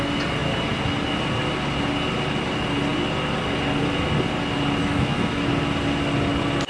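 Truck-mounted crane's diesel engine running steadily while it hoists a boat hull on slings, with a steady hum and a thin high whine over it; the sound cuts off abruptly near the end.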